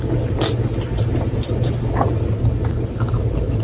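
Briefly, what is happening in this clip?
Close-miked chewing of food with the mouth closed: a steady run of small wet mouth clicks and soft crunches, over a faint low hum.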